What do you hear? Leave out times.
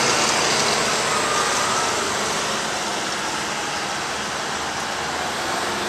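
Oshkosh M1070 heavy military truck's diesel engine running as the truck drives slowly over dusty ground, growing gradually quieter.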